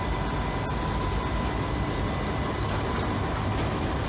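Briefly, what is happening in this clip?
Aurizon freight train's diesel locomotives rolling slowly past: steady engine rumble and wheel noise on the rails, with a faint steady whine over it.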